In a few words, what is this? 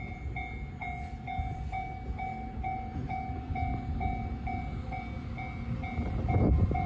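train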